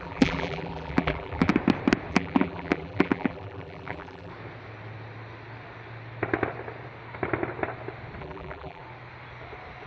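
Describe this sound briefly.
Fireworks display.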